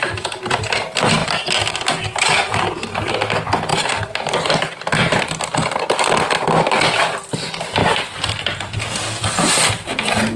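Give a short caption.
Irregular small clicks and taps of plastic parts and wires being handled as they are fitted back into the open plastic housing of a Philips hand mixer.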